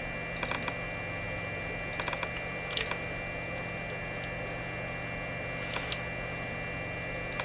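Scattered clicks of a computer keyboard and mouse, shift-clicks while working, coming every second or few, often in quick pairs, over a faint steady hum.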